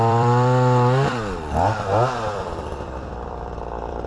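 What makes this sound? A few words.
chainsaw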